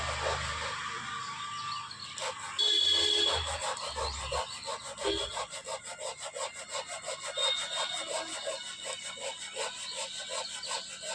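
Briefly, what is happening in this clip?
Hand sanding of a carved wooden panel: abrasive rubbing on wood, first as a continuous rub.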